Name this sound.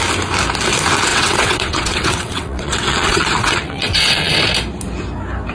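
paper bag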